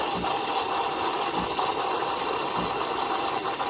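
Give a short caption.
Mr. Coffee Cafe Barista espresso maker's automatic milk frother running, a steady loud hiss and pump drone as it froths milk into the cup.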